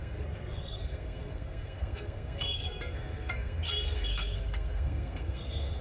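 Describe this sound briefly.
Metal cooking utensils clinking and ringing several times, with a couple of sharp clicks, over a steady low rumble.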